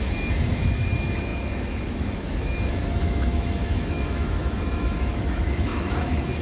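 A steady low rumble with faint, steady high whining tones over it: railway station background noise.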